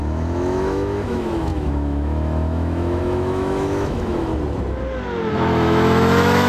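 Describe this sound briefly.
Pontiac Tempest's big-block Chevy V8 running on the road, its pitch rising and falling with the throttle.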